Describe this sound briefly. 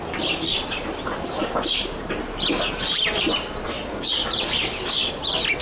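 Birds chirping over and over in short, high notes.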